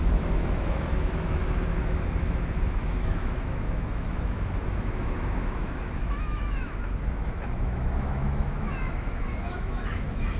Shuangcheng St., Taipei City - Walking across the different streets
Walking across the different streets, Environmental sounds, Motorcycle sound, Traffic Sound, Binaural recordings, Zoom H4n+ Soundman OKM II
Zhongshan District, Taipei City, Taiwan, 6 February 2014, 18:28